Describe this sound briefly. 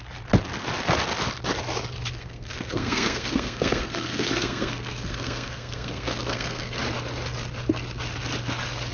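Clear plastic packaging wrap crinkling and rustling as it is pulled off and bunched up from a power wheelchair seat, with a few sharp knocks as the seat is handled.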